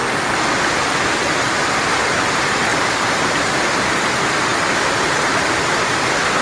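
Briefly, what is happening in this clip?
Steady, even rush of a shallow stream running over stones.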